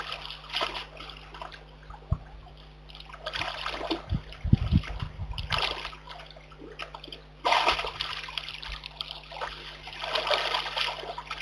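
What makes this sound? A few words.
bear splashing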